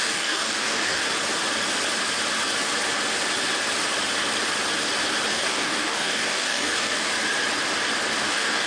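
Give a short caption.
John Deere 5320 tractor's diesel engine running steadily under load, driving a John Deere 270 disc mower through standing grass hay, heard from the tractor seat.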